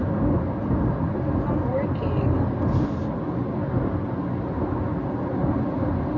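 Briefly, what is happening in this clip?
Steady low rumble of road and engine noise inside a moving car's cabin, with faint voices now and then.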